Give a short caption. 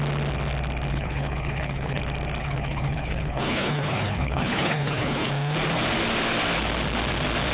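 Sand rail dune buggy engines at a hillclimb.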